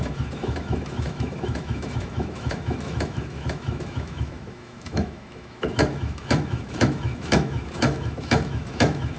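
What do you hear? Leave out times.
Baseball bat being rolled back and forth by hand between the rollers of a bat-rolling machine during a heat-roll break-in, a rhythmic run of rubbing strokes.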